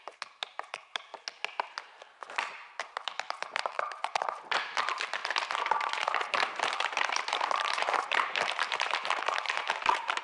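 Irish hard-shoe step dancing: rapid percussive taps of dance shoes on the stage, sparser at first and thickening into a dense, louder rattle after a sharp strike about two and a half seconds in.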